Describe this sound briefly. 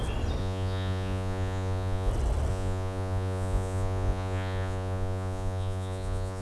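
Outdoor nature ambience: insects trilling in short pulsed bursts high up.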